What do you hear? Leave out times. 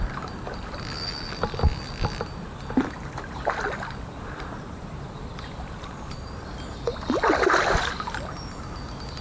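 Hooked wild brown trout splashing at the river's surface as it is played in close.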